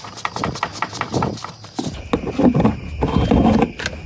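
A hand driver clicking steadily, about five ticks a second, as a T25 Torx bolt is turned out of the intercooler's plastic underside. About two seconds in, louder handling and scraping takes over.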